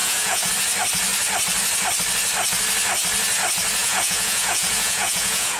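Audi 3.0 TDI V6 diesel engine being cranked on its starter motor without firing, for a compression test of the third cylinder: a steady loud rush with a regular pulse of compression strokes, starting abruptly and stopping just before the end. The cylinder holds 26 kg/cm² of compression, a healthy reading matching the others.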